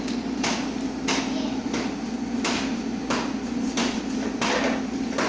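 Gaggia Babila espresso machine heating up for hot water: a steady low hum with sharp, evenly spaced clicks about one and a half times a second.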